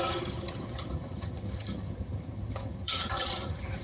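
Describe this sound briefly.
Pet parrot making two short, raspy vocal sounds.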